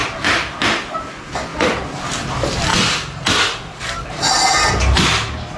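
Mallet knocking on an aluminium sliding-window panel frame as the glass is fitted into it: a quick run of sharp knocks, two or three a second, then a brief scrape about four seconds in and two more knocks.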